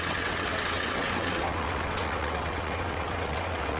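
Steady outdoor vehicle noise: a low engine hum under a broad hiss. The hiss drops suddenly about one and a half seconds in.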